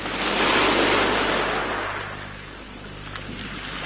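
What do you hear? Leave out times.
Sea waves washing on the shore.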